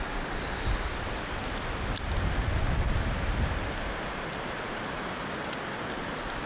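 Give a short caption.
Steady rushing noise on the microphone of a body-mounted camera as a bungee jumper dangles on the cord.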